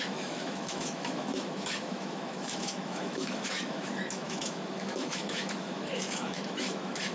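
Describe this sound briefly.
Metal disher scoop clinking and scraping against a stainless steel bowl while scooping chocolate cupcake batter, with frequent irregular sharp clicks. A steady low hum runs underneath.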